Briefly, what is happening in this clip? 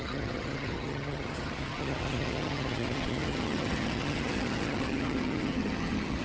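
Tour coach's diesel engine running as it drives past close by.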